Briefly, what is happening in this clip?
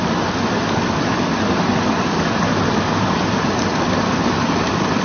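Steady rush of flowing stream water, a continuous hiss that changes abruptly in tone a few times.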